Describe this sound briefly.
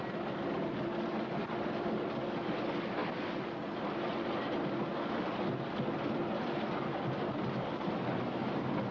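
Loud, steady clatter of underground coal-mining machinery with a low steady hum.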